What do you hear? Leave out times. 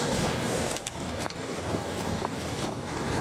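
Wind and water rushing past a sailboat under way, a steady noisy rush with many small clicks and splashes.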